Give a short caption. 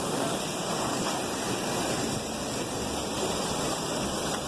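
Waterfall pouring into a rocky gorge: a steady, even rush of falling water.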